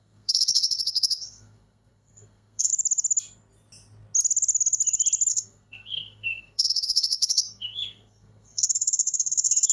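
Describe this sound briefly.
Male Van Hasselt's sunbird (purple-throated sunbird, 'kolibri ninja') singing loudly and eagerly.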